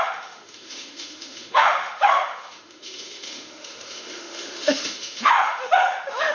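Small dog barking at a remote-control toy car: about six sharp barks, mostly in quick pairs with pauses between.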